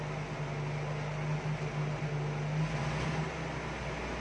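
Willys CJ-3B's four-cylinder petrol engine idling steadily soon after a cold start. There is a puttering from the exhaust that the owner puts down to a leak in the silencer. The hum shifts lower about two and a half seconds in.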